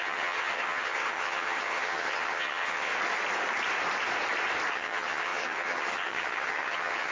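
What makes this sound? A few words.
applause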